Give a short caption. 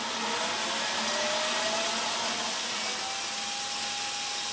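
Cordless electric screwdriver with a T20 Torx bit running in reverse, backing a screw out of a vacuum cleaner's plastic casing. A couple of clicks as the bit is set on the screw.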